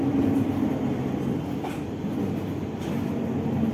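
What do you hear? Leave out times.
Cabin noise of a ZiU-682G trolleybus under way: the electric traction motor whining up and down in pitch over a steady road rumble, with knocks and rattles from the body.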